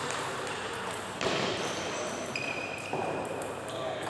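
A few sharp knocks of a table tennis ball, the loudest about one and a half seconds in, with a short high squeak a little later.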